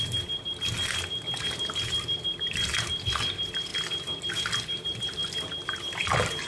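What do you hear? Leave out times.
Knocks and clicks of plastic being handled.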